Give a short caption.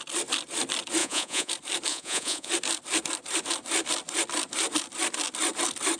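Bow saw cutting through a log.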